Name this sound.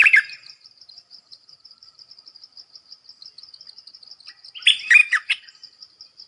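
bulbul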